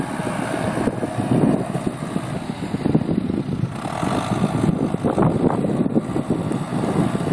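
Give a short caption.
John Deere 6400 tractor's four-cylinder diesel engine running steadily as the tractor drives across the field with its front loader.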